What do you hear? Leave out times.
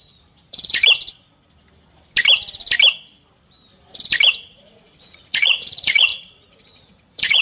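Ashy tailorbird (prenjak kepala merah) singing: loud, sharp, high chirps in quick groups of two to four.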